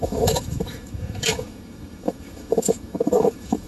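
Irregular short crunches and scrapes of boots and tools on snow and ice around an ice-fishing hole, with a low rumble under most of it.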